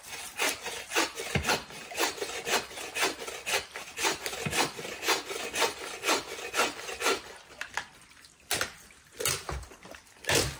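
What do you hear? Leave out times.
Hand saw cutting through dry, hard old maple in quick, even back-and-forth strokes.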